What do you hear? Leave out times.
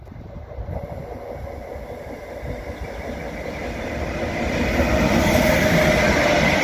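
A pair of coupled Bombardier TRAXX electric locomotives approaching and passing at speed.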